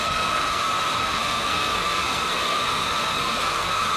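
TF33 turbofan engines of a taxiing B-52 Stratofortress: a steady rushing noise with a high whine held at constant pitch.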